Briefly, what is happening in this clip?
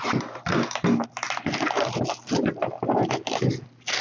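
Clear plastic shrink-wrap being torn off a trading-card box and crumpled by hand, in quick, irregular crinkling bursts, over a faint steady low hum.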